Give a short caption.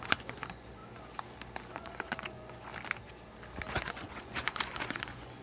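Plastic snack bag crinkling as hands pull it open and rummage inside.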